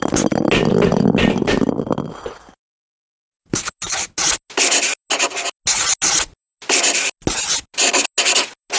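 A dense rattling noise lasts about two and a half seconds. Then, after a short pause, a dry-erase marker is drawn across a whiteboard in short separate strokes, about two a second, each a brief scratchy squeak of felt tip on the glossy board.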